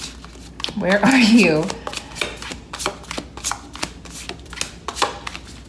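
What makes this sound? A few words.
playing cards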